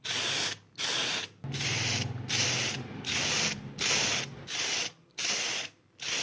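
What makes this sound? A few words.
spray can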